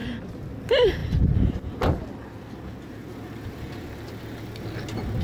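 A car door shutting once with a single sharp thump about one and a half seconds in, just after a brief voice-like sound. Steady low outdoor background follows.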